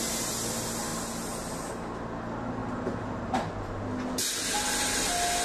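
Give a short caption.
Electric commuter train running into a station and braking to a stop, heard from inside the driver's cab: a steady running rumble with a low motor hum, broken by three bursts of air hiss.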